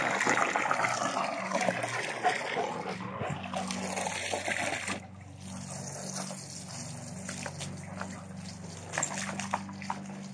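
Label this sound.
garden hose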